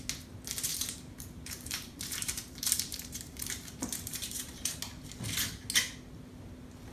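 OXO vegetable stock cube being unwrapped from its foil and crumbled between the fingers: a run of dry crinkling and crackling that stops about five and a half seconds in.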